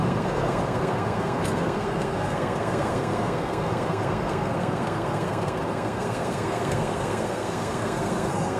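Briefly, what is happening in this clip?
Steady rumble of a car's tyres and engine heard from inside the cabin while driving at road speed, with a few light clicks.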